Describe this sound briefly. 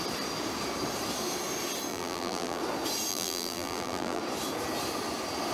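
Freight train of ethanol tank cars rolling steadily past: a constant rumble of steel wheels on rail, with high-pitched wheel squeal coming and going and scattered clicks as wheels cross rail joints.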